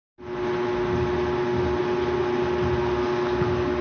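A steady mechanical hum with one constant tone, starting just after the beginning and running on unchanged.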